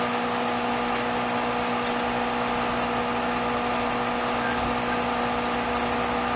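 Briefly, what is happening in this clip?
Steady electrical hum with a few held tones over an even hiss, unchanging throughout: the background noise of the recording setup.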